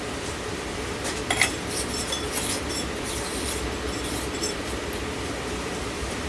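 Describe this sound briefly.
Glass light shade on a ceiling-fan light kit being worked loose with a screwdriver.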